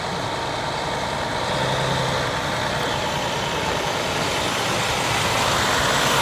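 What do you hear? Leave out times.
2009 International 7400 6x6 water truck's diesel engine running as the truck drives on a dirt road, growing louder as it approaches.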